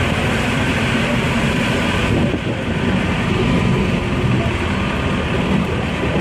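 Engine of a safari tour vehicle running steadily as it moves slowly along a dirt track, heard from inside the vehicle with a low rumble and road noise, easing slightly about two seconds in.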